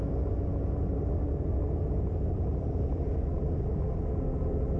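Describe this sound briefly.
Wind and rolling noise from riding along a bicycle path: a steady, loud low rumble.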